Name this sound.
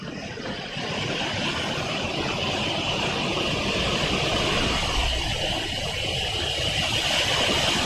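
noise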